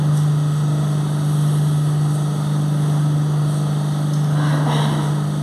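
Steady low electrical hum, one unchanging tone with a fainter overtone, over faint room noise.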